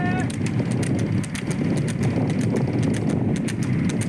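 Water buffalo bull's hooves clopping in a quick, regular beat on asphalt as it trots pulling a rubber-tyred cart, over the steady rumble of the cart rolling on the road. A short rising whistle-like call sounds right at the start.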